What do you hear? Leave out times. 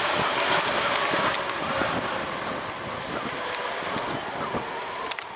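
Airbus A320 jet engines at takeoff thrust during the takeoff roll.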